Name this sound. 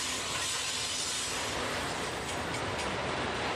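freight train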